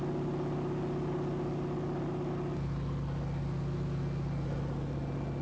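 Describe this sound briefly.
North American T-6 Harvard's nine-cylinder Pratt & Whitney R-1340 Wasp radial engine and propeller running steadily in flight, heard from inside the cockpit. The steady drone shifts abruptly in tone a few times.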